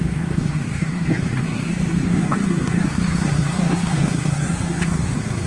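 Steady low engine hum, with a brief high squeak about half a second in.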